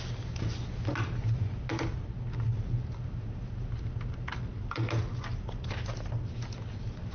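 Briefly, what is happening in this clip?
Laptop keyboard typing: irregular runs of key clicks with a few louder taps, over a steady low hum.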